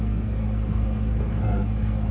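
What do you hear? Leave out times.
A steady low hum runs throughout.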